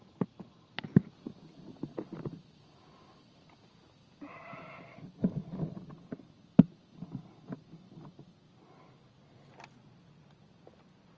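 Handling noise from a camera being moved about and set up: scattered clicks and knocks, with a sharper knock about six and a half seconds in and a brief buzz about four and a half seconds in, then footsteps on soil near the end.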